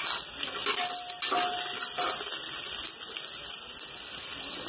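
Flat metal spatula scraping and knocking against the inside of an aluminium pressure cooker while stirring onions frying in oil, with a faint sizzle underneath. Several sharp clicks, and a short metallic ring about a second in.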